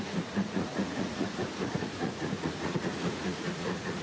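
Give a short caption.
Midland 4F 0-6-0 steam locomotive working hard with a train, its chimney exhaust beating in a rapid, even rhythm over a hiss of steam as it approaches and passes close by; the beats carry on as its coaches roll past.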